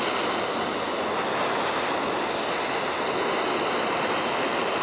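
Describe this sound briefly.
Gas torch flame hissing steadily as it chars the top of a wooden fence post.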